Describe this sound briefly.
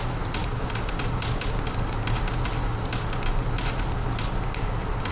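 Metal knitting needles clicking and scraping against each other as a row of knit stitches is worked in wool: many small, irregular clicks.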